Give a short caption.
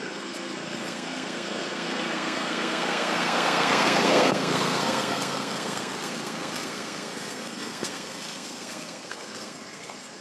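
Steady high-pitched insect chorus in forest undergrowth.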